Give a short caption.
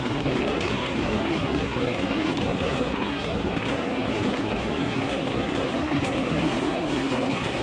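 Steady crackling noise of a bicycle in motion, its tyres rolling over the path surface.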